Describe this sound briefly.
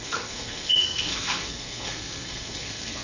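A series of knocks and clatters of hard objects being handled.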